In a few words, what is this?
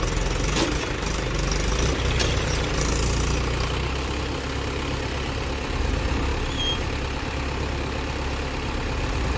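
tractor engine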